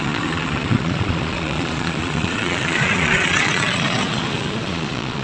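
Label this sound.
road traffic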